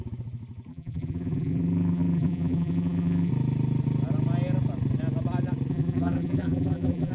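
Small motorcycle engine running steadily at idle, with a brief dip about a second in.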